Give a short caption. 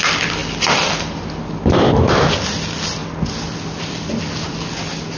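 Plastic cling film crinkling and rustling as it is wrapped around a block of puff pastry dough.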